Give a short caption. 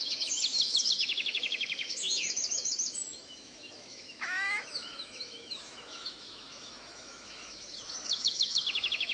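Forest ambience of several birds singing.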